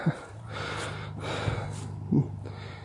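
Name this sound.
breathing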